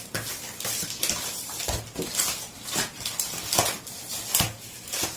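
Vinyl record sleeves being flipped through and handled: irregular soft rustles, slides and light knocks of paper and cardboard, several a second.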